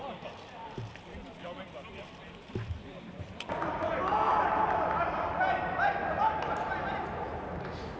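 Footballers' voices and shouts on the pitch of an empty stadium, with no crowd, and a few dull thuds in the first half. About three and a half seconds in it jumps suddenly to louder match sound, with several players calling and shouting over one another.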